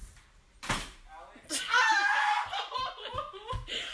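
A bedroom door swinging shut with a single thud about a second in, followed by a person's voice talking.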